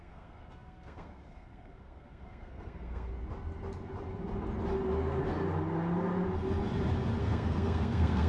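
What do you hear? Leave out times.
Hankai Tramway Mo 351-type tram's nose-suspended traction motors growling and rising in pitch as the car pulls away and speeds up, with the rumble of the wheels on the rails.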